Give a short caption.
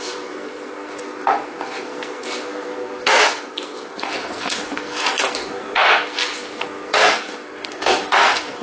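A meat cleaver chopping raw chicken into bite-sized pieces on a plastic cutting board.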